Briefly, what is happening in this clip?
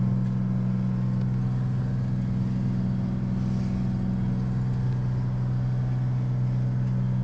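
An engine running steadily at constant speed aboard a boat, giving a loud, even drone.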